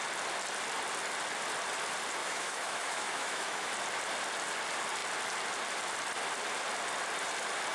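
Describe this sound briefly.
Heavy rain falling on a road and vegetation: a dense, steady hiss with no let-up.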